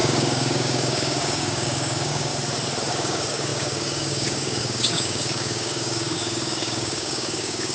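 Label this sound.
vehicle engine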